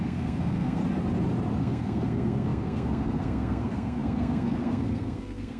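Canal taxi boat's engine running steadily under way, heard from aboard as a loud, deep drone; it eases off slightly about five seconds in.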